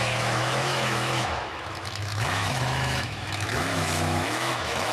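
Monster truck engine held at high revs, easing off about one and a half seconds in, then two short throttle blips that rise and fall in pitch.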